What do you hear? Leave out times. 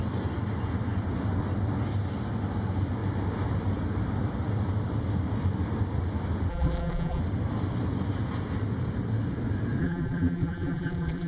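Double-stack intermodal container train's well cars rolling past: a steady loud rumble of steel wheels on rail.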